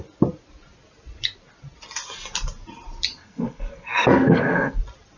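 Mouth clicks and lip smacks from tasting a sip of a drink, then a knock about four seconds in as the mug is set down on the table.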